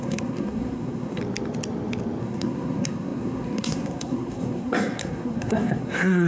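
Small metal clicks and scrapes of a thin flat steel tool prying at the circlip on a brass lock cylinder, the clip not coming free. About six seconds in, a short hum of effort with falling pitch.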